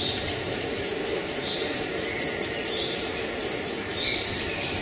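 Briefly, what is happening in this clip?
Crickets chirping in a steady, fast trill.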